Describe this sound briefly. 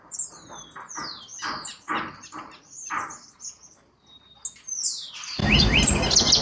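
House wren (Troglodytes aedon) singing: about four bursts of rapid trills and falling notes, with scattered short chirps between them. A low rushing noise sits under two of the songs.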